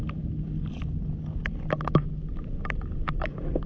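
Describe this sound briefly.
A steady low engine-like hum, with scattered sharp clicks and knocks of wet stones and shards shifted underfoot and by hand on a stony foreshore.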